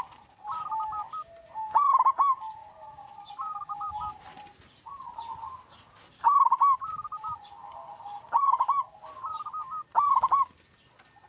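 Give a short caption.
Zebra dove (perkutut) cooing in repeated rolling phrases.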